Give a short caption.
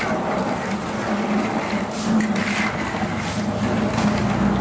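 Metal spatula stirring and scraping through thin sauce in a large aluminium wok, with a few separate scraping strokes over a steady low hum.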